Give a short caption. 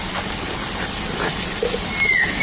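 Grated raw papaya sizzling in a metal kadai.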